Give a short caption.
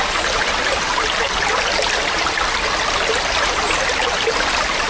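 Calm river water flowing steadily, an even, unbroken rush of water with no single splash standing out.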